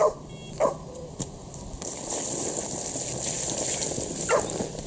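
A dog barks three times: twice within the first second, then once more near the end. A steady hiss runs underneath from about two seconds in.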